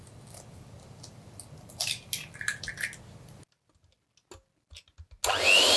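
Electric stand mixer with a wire whisk switching on a little after halfway, its motor whine rising as it comes up to speed, then running steadily as it beats an egg into creamed butter and sugar. Before that, a faint low hum and a few light clicks and taps.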